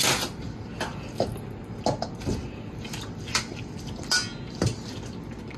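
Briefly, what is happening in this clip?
Kitchen utensils clinking and knocking against cookware while meat is handled.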